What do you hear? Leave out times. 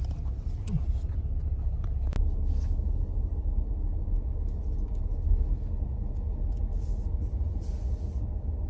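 Low, steady rumble of a car driving slowly, heard from inside the cabin.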